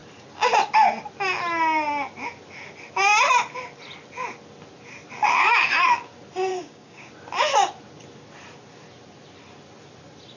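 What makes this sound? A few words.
baby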